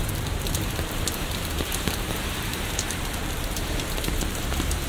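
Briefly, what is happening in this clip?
Steady rain pattering on an umbrella overhead and falling on a wet city street, over a low rumble of traffic.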